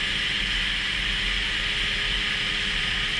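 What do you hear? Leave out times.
Snowmobile engine and track running under way.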